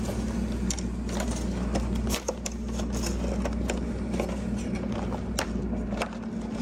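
Hand screwdriver work starting small screws into a convertible top's header rail: scattered small clicks and scrapes of tool, screws and top material being handled, over a steady low hum.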